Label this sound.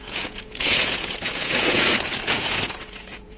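plastic bag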